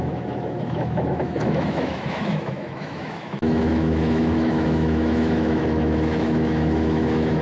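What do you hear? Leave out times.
Small boat's outboard motor running with wind and water rush.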